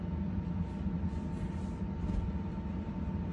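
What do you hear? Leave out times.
A steady low rumble and hum inside a Tesla's cabin.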